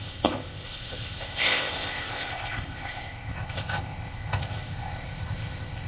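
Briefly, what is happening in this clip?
A long metal spoon stirring and scraping in a wok, knocking against the pan many times, while chili powder frying in oil sizzles.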